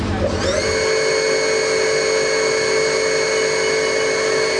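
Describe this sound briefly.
A low throbbing machine drone.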